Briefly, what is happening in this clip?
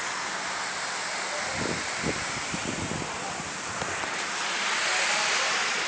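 Steady rushing of a waterfall, water pouring down a rock face.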